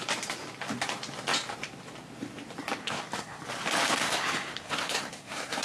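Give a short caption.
Cardboard shipping box and its plastic wrapping rustling, crinkling and scraping in irregular bursts as the box is cut open and cats paw and push into it, with scattered taps and one sharp knock.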